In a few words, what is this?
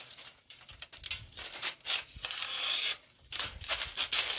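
aluminium foil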